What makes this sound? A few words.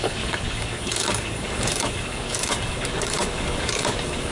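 ratchet wrench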